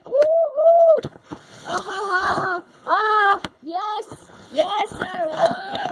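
A high-pitched voice making wordless cries and calls, a string of short sounds that rise and fall in pitch, the longest held about a second near the start.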